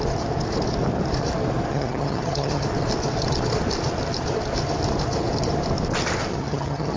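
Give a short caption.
Street noise heard from a camera on a moving bicycle: a steady rumble of road and wind with car traffic around.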